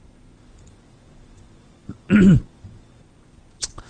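A man's short cough-like throat sound about halfway through, then a single sharp click near the end, over faint room hiss.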